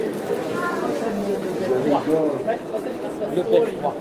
Brugge, België - Bruges belfry
Belfort. A flood of tourists near the belfry, whose carillonneur plays with an undeniable talent.
Brugge, Belgium